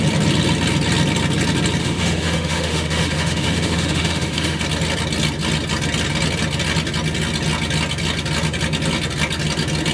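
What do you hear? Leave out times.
Built Ford 460 big-block V8 in a 1979 F250, running through a straight pipe with the muffler off.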